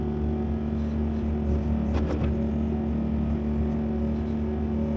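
Excavator's diesel engine running steadily, with a brief clatter about two seconds in.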